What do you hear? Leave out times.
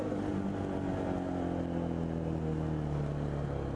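Motorcycle engine under way.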